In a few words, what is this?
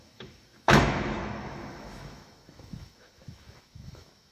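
car door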